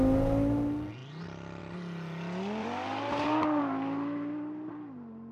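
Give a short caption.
Audi TT RS's turbocharged five-cylinder accelerating flat out on a quarter-mile drag run, the engine note climbing and falling back at each upshift. It is heard mostly from inside the cabin.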